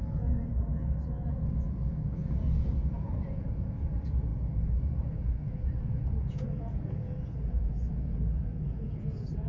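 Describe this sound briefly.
Airport apron passenger bus driving, heard from inside the cabin: a loud, steady low rumble from the engine and tyres, with small rattles and passengers' indistinct chatter.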